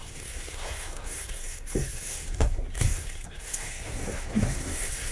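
Fishing reel being wound in as a hooked fish is brought up to the boat, its gears clicking steadily, with a few sharp knocks.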